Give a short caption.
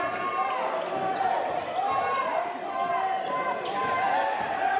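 Live sound of a basketball game in a gym: the ball bouncing on the hardwood court amid many voices from players and crowd, all echoing in the hall.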